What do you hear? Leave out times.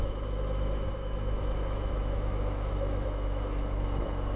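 BMW R1200GS LC's boxer-twin engine running under way at a steady pace.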